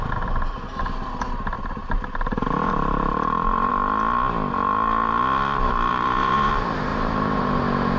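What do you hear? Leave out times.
A vehicle engine running hard.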